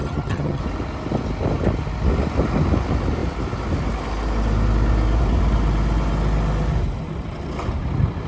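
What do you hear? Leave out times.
International 4900 service truck's diesel engine idling steadily, with a few brief louder rushes of air noise.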